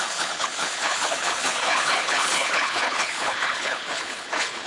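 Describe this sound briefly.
Coal-fired K-37 2-8-2 narrow-gauge steam locomotive working a passenger train.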